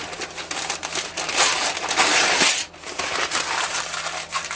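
Newspaper being scrunched up by hand, a dense crackling and crinkling that stops sharply about three seconds in, followed by softer rustles.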